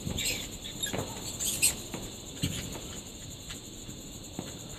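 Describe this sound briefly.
A flock of caged budgerigars chirping.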